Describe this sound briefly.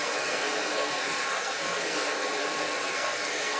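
Handheld hair dryer blowing hair dry, running steadily: an even rush of air with a steady whine on top.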